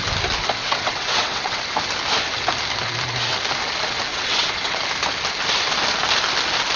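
Steady patter and hiss with scattered light taps and clicks as a steel square and marker are handled against wooden planks.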